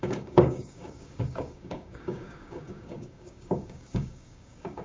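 Irregular light clicks and knocks of plastic and metal as wall switches and a timer switch are nudged into line in a four-gang electrical box so the cover plate will fit.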